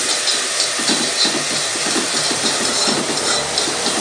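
Chopped onion and capsicum sizzling in hot oil in a metal pan, a steady hiss, while a spoon stirs them with soft, irregular scraping.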